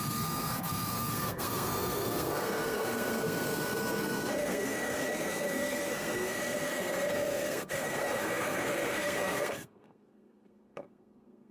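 Cordless drill running at speed, its bit boring into the sheet-steel end of an old oil filter can: a steady grinding whine that steps up in pitch twice, dips briefly a few times, and stops abruptly about nine and a half seconds in.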